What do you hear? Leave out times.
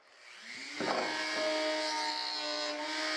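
A few handling knocks and a short scrape.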